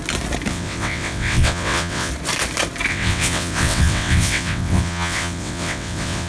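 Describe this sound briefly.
Plastic cling film crinkling and crackling as it is pulled off the roll and wrapped tightly around a package.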